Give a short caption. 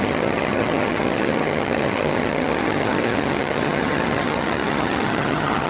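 Heavy rain falling steadily, an even hiss, with water running along a concrete storm drain.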